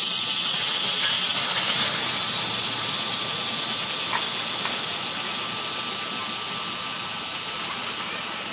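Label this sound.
insects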